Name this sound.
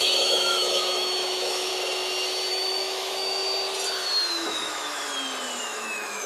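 chop saw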